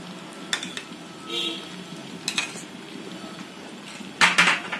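Yogurt being spooned into frying masala paste in a nonstick pan: a steel spoon clinks against the pan a few times over a faint sizzle, with a short burst of loud clattering about four and a half seconds in.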